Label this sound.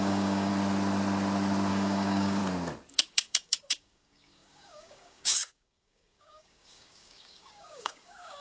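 puppy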